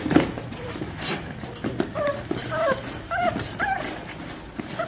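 Seven-week-old pit bull puppies whimpering in many short, high squeaks that rise and fall, most of them bunched in the second half, with scattered light clicks between them.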